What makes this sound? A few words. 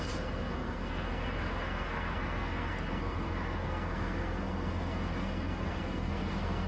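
engine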